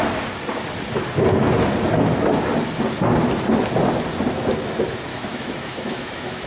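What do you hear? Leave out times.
Thunderstorm.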